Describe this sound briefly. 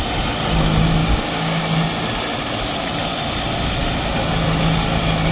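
Kubota MU5502 tractor's four-cylinder diesel engine running steadily as it works through wet paddy mud, its pitch shifting now and then.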